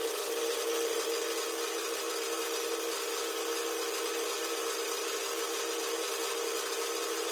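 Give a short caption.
Metal lathe running steadily while a sharp-tip carbide insert turns the outer diameter of a metal workpiece: a steady machine whine.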